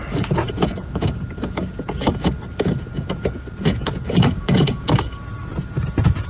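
Hand screwdriver turning out screws from the plastic dash panel beneath a car's glove box: scattered small clicks and scrapes, with a few louder knocks a little past halfway.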